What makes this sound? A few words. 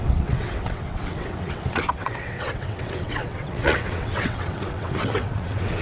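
dog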